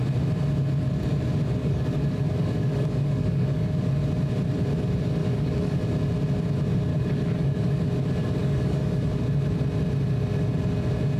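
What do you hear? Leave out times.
Cabin noise of an Embraer E170 climbing after takeoff: a steady low drone from its two General Electric CF34-8E turbofans and the airflow.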